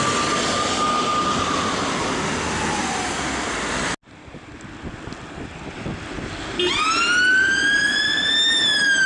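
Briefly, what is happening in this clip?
Emergency vehicle sirens in three cut-together passes. First, a fire officer's Land Rover Freelander's siren wails faintly under traffic noise.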